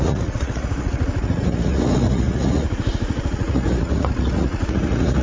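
Dual-sport motorcycle engine running at low speed with a steady, rapid pulsing exhaust note as the bike rolls slowly along a dirt track.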